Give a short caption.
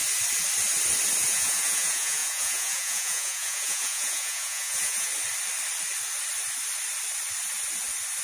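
Pressure cooker venting steam in a steady, loud hiss as its weight valve is held up with a ladle, releasing the pressure after cooking.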